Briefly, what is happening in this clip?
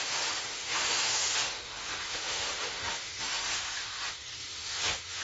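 A sponge squeezed and kneaded by hand in a bowl of thick Ajax liquid-cleaner suds: wet squelching with a fizzing crackle of foam, swelling louder with the harder squeezes.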